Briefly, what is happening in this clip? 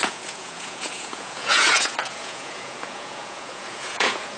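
Handling noise of unboxing: packaging rustling and crinkling with scattered clicks and taps.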